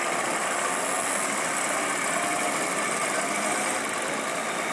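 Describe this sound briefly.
A stream of vintage motorcycles and mopeds riding past one after another, a steady mix of many small engines running.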